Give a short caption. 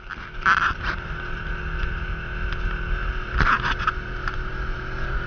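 Polaris side-by-side UTV's engine running under way on sand, heard from inside the open cab.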